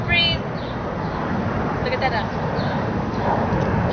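A young child's brief high-pitched voice, rising, just after the start, with a few fainter vocal sounds later, over a steady low outdoor rumble.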